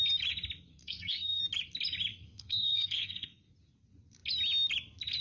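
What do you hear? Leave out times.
Bar-winged prinia (prenjak) singing.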